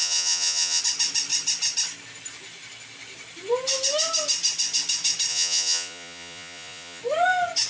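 Battery-operated plush walking toy dog running in on-off cycles: three bursts of about two seconds of fast, regular clicking, about eight clicks a second, with short pauses between. Two short high whines that rise and fall, one about halfway through and one near the end.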